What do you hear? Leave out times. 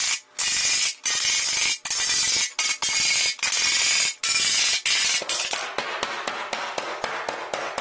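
Angle grinder with a coarse flap wheel grinding a hollow into wet, freshly cut log wood. The loud, rough grinding noise breaks off briefly again and again.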